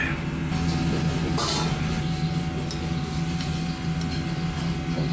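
Tableware being handled at a table: a glass and a ceramic plate, with one louder clatter a little under one and a half seconds in and a few light clicks of a spoon against the plate. Under it runs a steady low hum.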